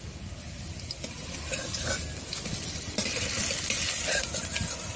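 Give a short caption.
Pumpkin-flower pakoras in gram-flour batter sizzling in oil in a kadai.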